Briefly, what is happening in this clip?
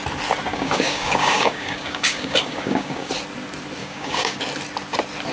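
Dry cornflour being sucked up through a plastic straw and chewed: scattered small clicks and crunches.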